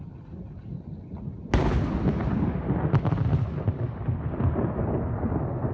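Close thunder from a nearby lightning strike: a sudden sharp crack a little under one and a half seconds in, then a loud rolling rumble with more crackles breaking through it.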